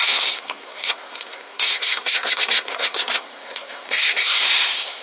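Power drill boring into a brass valve body, the bit grinding and scraping through the metal in short bursts. The drilling cuts off abruptly near the end.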